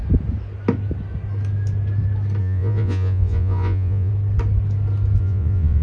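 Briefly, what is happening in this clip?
Small plastic building bricks clicking and tapping as they are handled and snapped together, scattered irregular clicks over a steady low hum.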